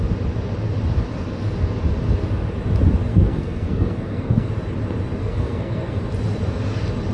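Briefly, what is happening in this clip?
ThyssenKrupp passenger lift car travelling upward in its shaft.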